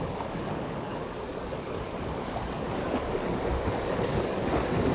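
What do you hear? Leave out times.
Ocean surf washing against a rocky ledge, with wind on the microphone.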